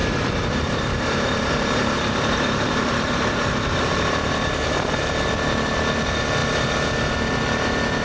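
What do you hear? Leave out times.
ATV engine running steadily at cruising speed while riding along a gravel road.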